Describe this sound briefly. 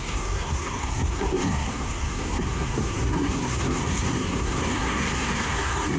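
Southern Railway S15 class No. 506 steam locomotive moving slowly.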